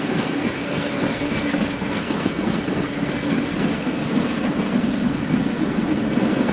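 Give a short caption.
Boxcars and tank cars of a manifest freight train rolling past, a loud, steady rumble of steel wheels on rail.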